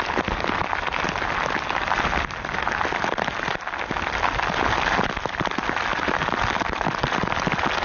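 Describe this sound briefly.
Heavy rain pouring down around an open wooden boat at sea.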